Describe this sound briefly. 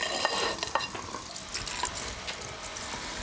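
Hot oil sizzling and crackling over the chili flakes, garlic and spices heaped on a dish of water-boiled beef, with scattered sharp crackles.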